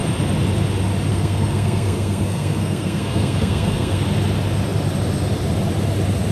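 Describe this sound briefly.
Floatplane's engine and propeller running steadily, heard from inside the cabin while the plane lands and runs across the water.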